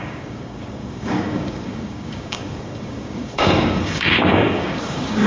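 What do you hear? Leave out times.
Snooker balls.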